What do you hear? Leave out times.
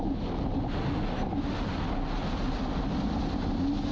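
Sea-Doo jet ski engine running under way, its pitch rising and falling several times with the throttle, under heavy wind rush on the microphone and water noise.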